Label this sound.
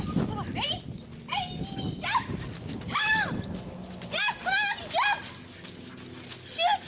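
dog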